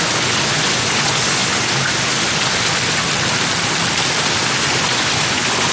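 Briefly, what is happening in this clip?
Water from a park fountain's jets splashing down into its basin: a steady hiss of falling water.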